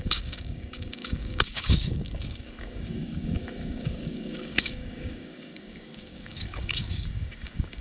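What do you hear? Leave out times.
Scattered light clicks and clinks, some in quick clusters, over low rumbling handling noise.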